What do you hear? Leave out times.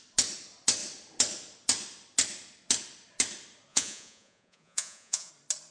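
Hand hammer striking thin copper sheet on a wooden stump block as a copper flower part is shaped.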